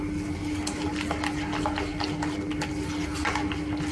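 Blue silicone spatula stirring egg yolks, sugar and hot milk fast in a glass bowl, with irregular light clicks and taps against the glass, over a steady low hum. The quick stirring is to temper the yolks with the hot milk so they don't cook.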